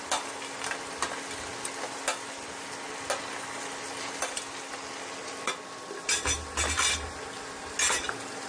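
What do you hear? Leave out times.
Sauce sizzling in a steel pan as fried chicken pieces are added and stirred in with a spatula.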